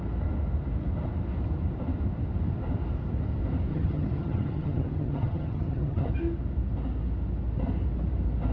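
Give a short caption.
JR Central 313 series electric train running at speed, heard from inside the driver's cab: a loud, steady rumble of wheels on rail.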